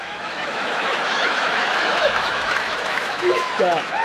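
Stand-up comedy audience laughing and applauding, a dense, steady wash of clapping and laughter that swells slightly. Near the end a man's laugh rises over it.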